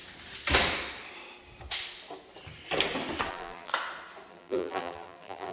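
Footsteps on a hardwood floor in an empty room, about one a second, the first one the loudest.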